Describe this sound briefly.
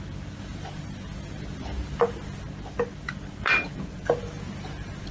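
A wooden spoon and the rim of a frying pan knocking lightly against glass ramekins as hot caramel is spooned into them: scattered sharp clicks and clinks.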